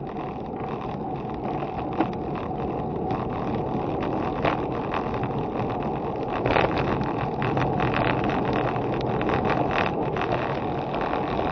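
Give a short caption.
Wind on the microphone and road noise from a road bike riding along.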